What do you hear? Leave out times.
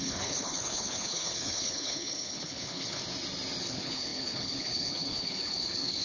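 Homemade turbojet engine built from a truck turbocharger running steadily: a loud rushing noise with a high turbine whine.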